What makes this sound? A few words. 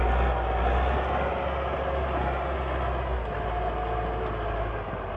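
tractor engine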